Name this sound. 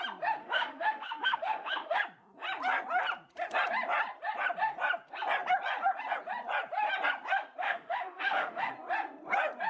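dog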